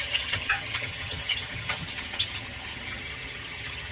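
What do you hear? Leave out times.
Crushed garlic and chopped green chillies sizzling steadily in hot oil in a metal kadhai, stirred with a metal spoon.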